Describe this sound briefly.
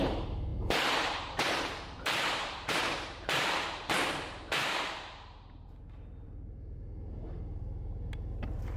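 A rope swung beside a horse, making a series of sharp swishes in two runs.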